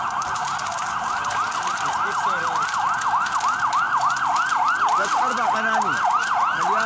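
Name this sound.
siren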